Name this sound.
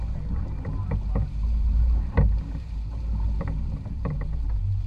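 boat engine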